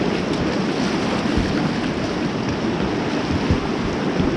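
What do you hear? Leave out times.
River water rushing steadily.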